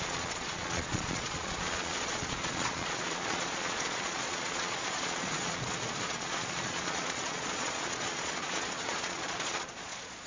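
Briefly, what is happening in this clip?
Rain pouring down in a thunderstorm.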